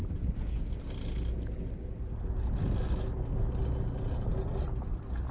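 Fishing boat's engine running steadily: a low rumble with a faint steady hum.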